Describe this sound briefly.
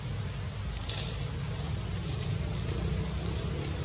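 Steady low rumble of wind on the microphone, with a few brief faint hissy rustles.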